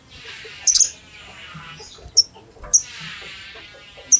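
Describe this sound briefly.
Olive-backed sunbird singing: a few sharp, high single chirps.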